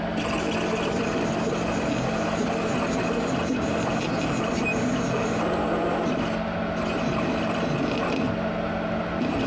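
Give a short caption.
Stepper motor on a converted Boss 5 CNC mill, run from a modern stepper driver set to 400 microsteps.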